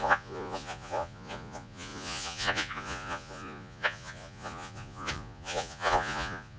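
Pages of a softcover book being turned and pressed flat by hand: faint paper rustling with light scattered ticks, one sharper tick about three and a half seconds in.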